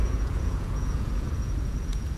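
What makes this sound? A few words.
cricket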